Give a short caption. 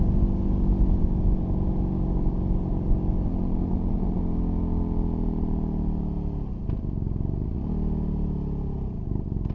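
BMW R nineT Pure's boxer twin running through an aftermarket Competition Werkes exhaust with a dB killer fitted, heard from the rider's position at steady cruising speed.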